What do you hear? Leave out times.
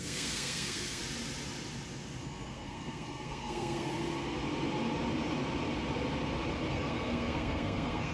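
Taiwan Railway EMU900 electric commuter train pulling away from a platform.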